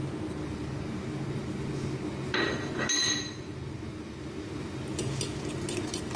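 Two ringing clinks against a glass mixing bowl, about half a second apart, over a steady low hum.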